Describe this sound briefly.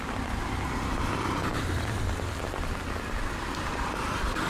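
Steady rain falling on a wet street and pavement, with many sharp, close raindrop ticks.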